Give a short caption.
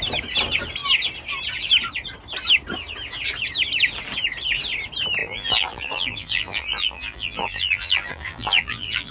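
A flock of young chickens peeping continuously in many short, high chirps that overlap one another. Occasional soft knocks and scuffs come through underneath.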